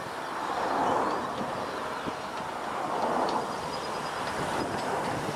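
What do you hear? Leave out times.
Class 101 diesel multiple unit passing by on the line.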